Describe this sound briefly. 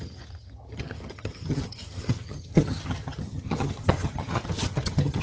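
Latex balloons being grabbed, hugged and batted about by a capuchin monkey.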